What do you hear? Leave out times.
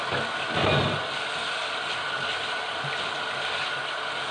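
Kitchen faucet running steadily into a stainless steel sink, with a steady high tone under the water, while a greasy exhaust fan plate is scrubbed and handled under it: irregular knocks and scrapes against the sink.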